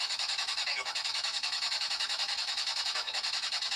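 Spirit box (ghost box) radio sweeping rapidly through stations: a choppy hiss that pulses several times a second, with brief fragments in it that the investigators hear as the words "Adam" and "nothing".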